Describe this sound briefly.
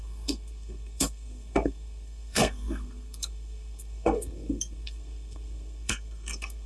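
Scattered light clicks and ticks of a precision screwdriver and metal tool against a smartphone's screw, subboard and frame, as the screw holding the subboard is undone and the board is worked loose. About seven irregular clicks.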